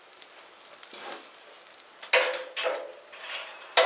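Metal tongs knocking against a wood cookstove's firebox as logs are put onto the fire: a scrape about a second in, then three sharp metallic clanks with a short ring, the last near the end the loudest, over the fire's light crackle.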